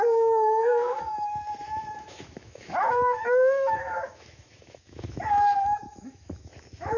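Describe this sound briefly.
Hunting dogs baying in long, drawn-out howls, four bouts of calling with short pauses between, as hounds do when working a scent trail.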